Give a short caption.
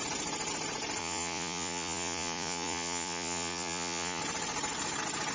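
A concrete mixer's single-cylinder diesel engine running steadily.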